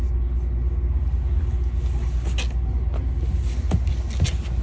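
Boat engine running, a steady low rumble with a constant hum, with a few light knocks in the second half.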